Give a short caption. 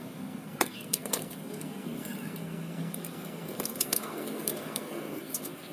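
Scattered sharp clicks and rustles of handling, clustered in a few bursts, over a steady low hum.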